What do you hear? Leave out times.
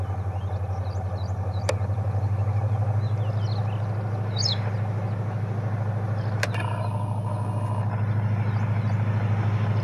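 WDP4D diesel-electric locomotive's EMD two-stroke engine running under load as the train approaches, a steady low drone that grows steadily louder. Its dark exhaust smoke shows it working hard.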